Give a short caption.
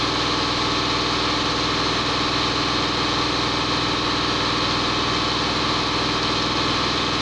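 Concrete mixer truck's diesel engine running steadily, turning the drum as it discharges concrete down the chute.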